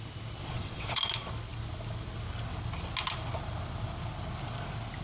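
Ratchet clicking in two short bursts, about a second in and again near three seconds, as it is swung back between small tightening strokes on a plastic hydro filter cap.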